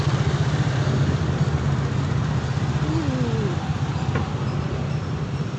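Street traffic close by: motor scooters and cars going past with their engines running, a steady low pulsing drone, and one engine dropping in pitch as it passes about three seconds in.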